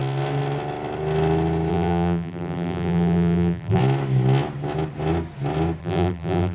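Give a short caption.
Isuzu Deca dump truck's diesel engine revving hard under load as the soil-laden truck tries to pull out of mud with its wheels spinning.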